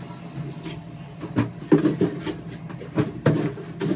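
Laundry being handled in a lidded plastic laundry hamper: clothes rustling, with several short knocks and clatters against the bin and its lid, over a steady low hum.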